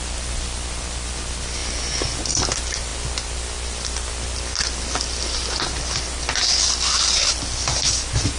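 Fingers picking and tearing at a tightly sealed paper envelope: scattered small clicks and scratches with brief rustles of paper.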